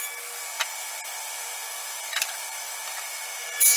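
Table saw with a dado stack cutting a dado across a plywood panel: the cut ends just after the start and a second cut begins loudly near the end. Between the two there is a much quieter steady hum with a couple of light knocks.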